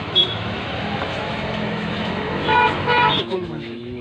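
Busy street noise with a vehicle horn sounding two short toots about three seconds in.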